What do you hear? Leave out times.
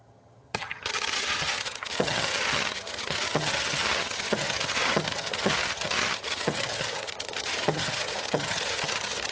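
A 50-shot consumer fireworks cake (Zeus Monsoon Blast) firing.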